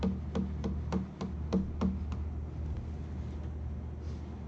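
A container of ethanol-and-water compass liquid being shaken by hand, knocking sharply about three times a second. The knocks stop about two and a half seconds in.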